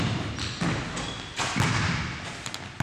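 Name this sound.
basketball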